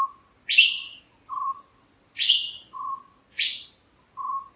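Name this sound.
bird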